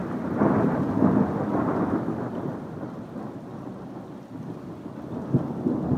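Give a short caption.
Thunder rumbling from a nearby storm.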